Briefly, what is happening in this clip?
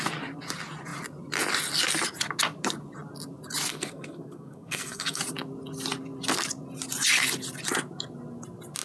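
Paper being handled: the pages of a small songbook and a fingering card rustle and flap as they are opened, turned and pressed flat.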